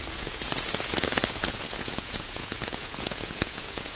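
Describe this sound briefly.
Steady rain falling on an umbrella overhead and on the surrounding leaves and path, with a dense, irregular stream of sharp taps from drops striking close by.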